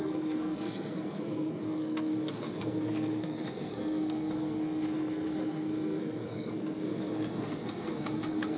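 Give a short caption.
Steady cabin noise of a jet airliner taxiing, heard from inside the cabin: a low, even rumble with a constant hum.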